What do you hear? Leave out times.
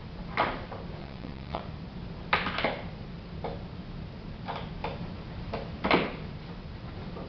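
Irregular sharp clicks and ticks, a few of them louder, from an Allen key and hex bolts being worked loose on the top of a carpeted subwoofer box.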